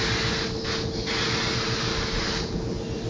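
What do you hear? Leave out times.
Hose-fed spray gun hissing as it sprays a foam sculpture.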